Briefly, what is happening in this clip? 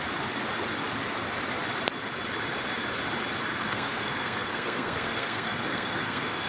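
Steady rushing of flowing stream water.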